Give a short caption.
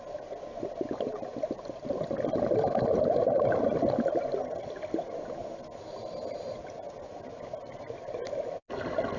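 Scuba diver breathing through a regulator underwater: a short hiss on each inhale and a longer gurgling rush of exhaust bubbles.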